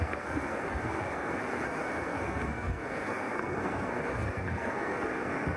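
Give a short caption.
Whitewater rapids rushing steadily around an inflatable raft, with wind buffeting the microphone in irregular low rumbles.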